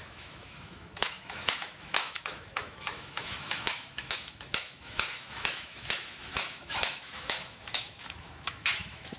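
Hammer striking a brick-and-plaster wall in quick, sharp, even blows, about three a second, with a short pause about half a second in.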